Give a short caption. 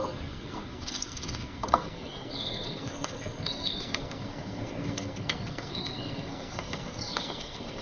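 Small birds chirping on and off in the background over a faint steady hiss, with a few sharp light taps scattered through.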